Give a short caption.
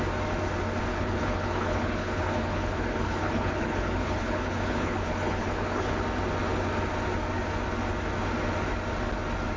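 New Holland C185 compact track loader's diesel engine running steadily, powering a hydraulically driven snowblower that is throwing snow, heard from inside the cab as an even, loud low drone.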